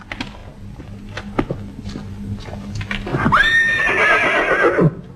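A horse whinnying twice. The tail of one neigh comes right at the start, and a second, longer whinny comes about three seconds in: a high wavering cry that drops in pitch as it ends.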